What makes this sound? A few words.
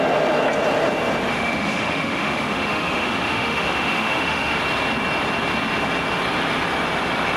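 diesel locomotive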